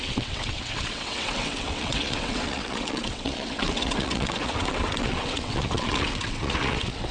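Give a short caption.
Wind buffeting an action camera's microphone as a mountain bike rolls along a dirt trail, a steady low rumble with tyre noise and frequent small knocks and rattles from the bike over the ground.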